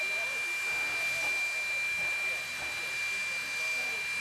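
Steam locomotive hissing steam, a loud, even hiss with a thin high whine held steady through it and no exhaust beat.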